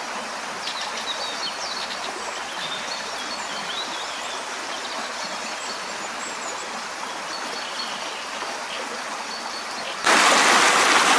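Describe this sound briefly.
Spring floodwater from a karst underground river that has come to the surface.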